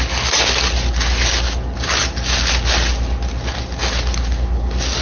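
Tissue paper crinkling and rustling in irregular bursts as a tissue-wrapped bundle is pulled open, with one sharper rustle near the start.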